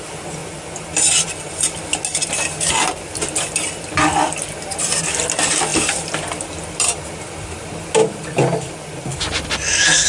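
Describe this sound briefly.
Steel slotted spoon scraping and clinking against the inside of an aluminium pressure cooker, stirring rice and red lentils in water. It comes in several spells of stirring.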